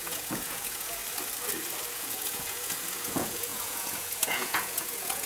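Meat searing in a Beefmaker Pro grill at about 800 degrees, sizzling and crackling steadily, with a faint steady hum underneath.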